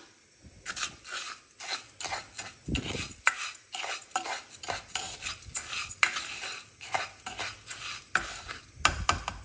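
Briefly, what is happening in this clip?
Rice being stirred and scraped around a nonstick saucepan with a black plastic spoon, in quick repeated strokes with a few dull knocks of the pan.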